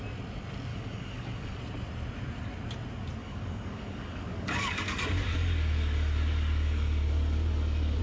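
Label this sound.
motorcycle engine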